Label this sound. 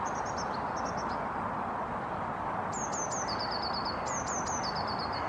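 songbird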